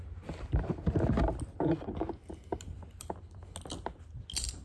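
Handling noise as the recording device moves against a fabric jacket: irregular rustling and bumps, the loudest about a second in, with a few sharp clicks later on.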